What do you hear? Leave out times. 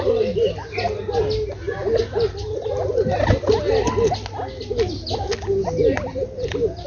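Francolins feeding at a seed feeder, giving soft, low clucking calls.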